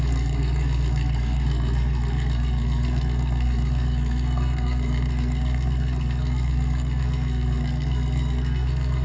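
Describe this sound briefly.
The speedboat's MerCruiser sterndrive engine idling steadily on its trailer, out of the water, kept cool by a garden hose feeding the outdrive.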